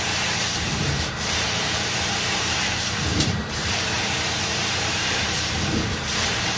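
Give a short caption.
Carpet cleaning extraction machine running steadily, a constant vacuum hiss.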